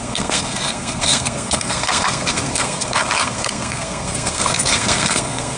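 Scattered light clicks and knocks with a few brief rustles, typical of a handheld camera being handled and carried.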